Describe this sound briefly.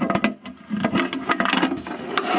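Handling noise heard from inside a closed metal ammo can: irregular knocks, scrapes and rubbing as the box with the camcorder in it is moved, sounding muffled and boxy.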